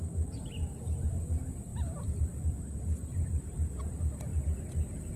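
Wind buffeting the microphone as an uneven low rumble, with a few short, high calls over it, one about two seconds in that falls in pitch.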